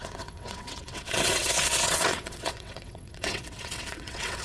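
Plastic packaging crinkling as small items are handled. The rustle is loudest between about one and two seconds in and ends in a sharp snap, followed by fainter rustles.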